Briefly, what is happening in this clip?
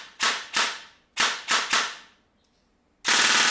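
Airsoft AEG gearbox (MK Tactical CNC H92 with BJX 13:1 short-stroked gears, ASG Infinity 18k motor and an M120 spring) dry-firing out of its receiver.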